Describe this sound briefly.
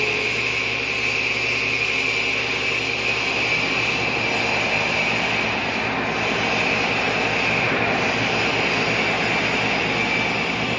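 Toshiba TMD-13 CNC vertical boring mill running under power.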